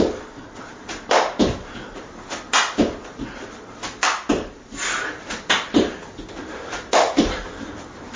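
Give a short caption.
Jumping jacks on an exercise mat over a wooden floor.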